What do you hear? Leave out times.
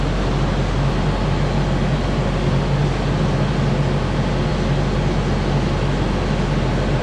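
Link-Belt 210 excavator's diesel engine running steadily as the boom hydraulics lift the hydraulic thumb on a chain.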